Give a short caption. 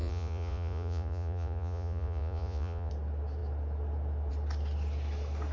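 Paper pages of a softcover photobook being turned and handled by hand, giving soft rustles and slides.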